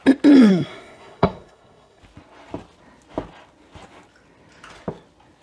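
Wooden spoon stirring stiff, rather dry sourdough dough in a glass mixing bowl, knocking against the bowl five times at uneven intervals. Near the start comes a short vocal sound falling in pitch, like a throat clear.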